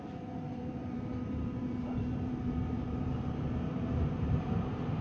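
TW6000 Stadtbahn light-rail car pulling away from a stop, heard from inside: the rumble of wheels and traction motors builds gradually as it gathers speed, with a steady hum.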